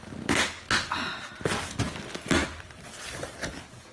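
Cardboard shipping box being pulled and torn open by hand: several sharp rips and snaps of cardboard, the loudest in the first two and a half seconds.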